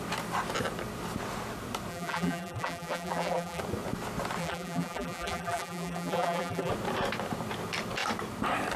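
Scattered small clicks and rustles of hands handling a plastic Kodak EasyShare camera dock and its power cord while it is being plugged in.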